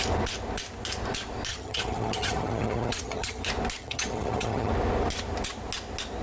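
Handheld vegetable peeler scraping the skin off a raw sweet potato in quick repeated strokes, about three sharp scrapes a second.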